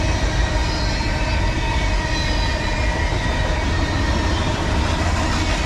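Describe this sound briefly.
Freight cars of a CSX manifest train, containers on flatcars, rolling steadily past: a continuous rumble of steel wheels on rail with several high, drawn-out ringing squeal tones from the wheels that drift slowly in pitch.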